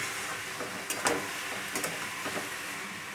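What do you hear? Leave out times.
Bottle gourd curry sizzling steadily in a hot metal kadai, with a spatula scraping and knocking against the pan a few times as it is stirred.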